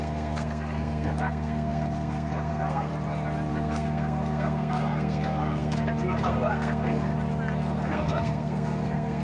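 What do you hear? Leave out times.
The engine of a large docked passenger ship running steadily, a continuous low drone with steady pitched tones, under the chatter of a crowd of people.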